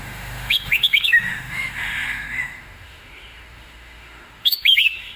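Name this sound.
bulbul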